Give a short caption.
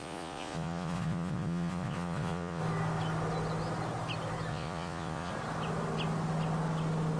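Birds calling with many short, high chirps in an irregular series over a steady low hum.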